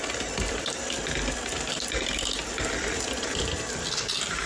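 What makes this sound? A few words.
hand mixer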